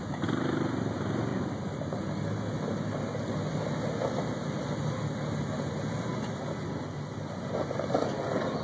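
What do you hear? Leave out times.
Jeep truck's engine running at low revs as it crawls down a steep rock slope, the engine note shifting now and then with the throttle.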